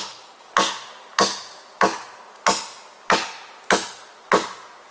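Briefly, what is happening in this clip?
Gränsfors Bruk Wildlife Hatchet chopping wood. Scattered, uneven strikes come first.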